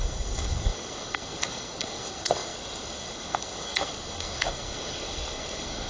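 A few short, sharp clicks and taps of knife work on wood, spread out over several seconds, with a low rumble in the first second.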